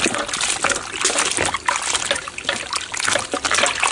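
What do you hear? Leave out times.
Hands washing mushrooms in a basin of water.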